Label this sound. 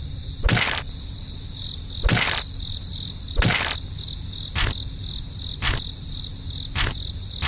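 rooster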